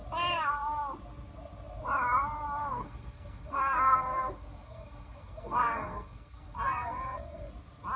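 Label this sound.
cat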